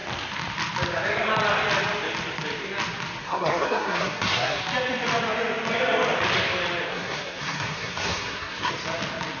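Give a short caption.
Indistinct chatter of several people in a large, echoing sports hall, with frequent short thuds of objects hitting the hard floor.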